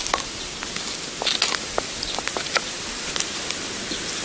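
Shiba Inu gnawing an Ezo sika deer bone, its teeth cracking and scraping on the bone in a few sharp clicks, about four, the loudest about one and a half seconds in.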